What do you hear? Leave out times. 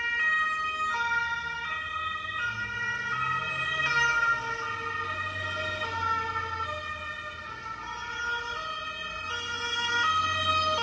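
Italian police two-tone siren, switching back and forth between a high and a low note, with road traffic rumbling underneath.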